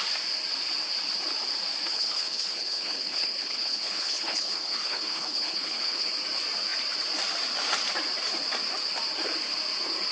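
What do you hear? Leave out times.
Forest ambience.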